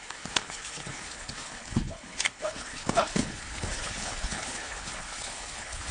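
A ridden horse's hooves thudding on a sand arena in a steady run of beats, getting louder from about two seconds in as it comes close.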